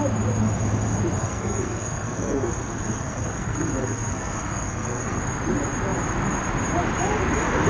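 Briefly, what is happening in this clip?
Crickets chirping in a continuous high trill.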